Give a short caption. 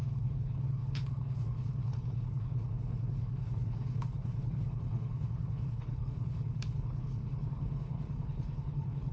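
Cabin noise of a Joetsu Shinkansen train running at speed: a steady low rumble.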